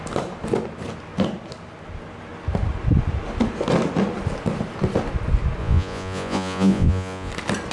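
Kitchen knife slitting the packing tape on a cardboard box while the box is handled, making irregular scratches, taps and crackles of tape and cardboard.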